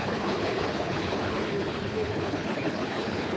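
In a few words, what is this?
freight train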